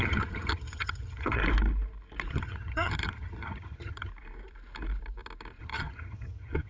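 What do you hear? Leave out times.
Dirt bike engine running loud on a steep climb.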